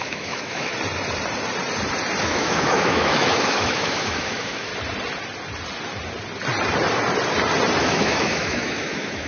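Small waves washing in over sand and drawing back, rising and falling twice; the second surge starts suddenly about six and a half seconds in.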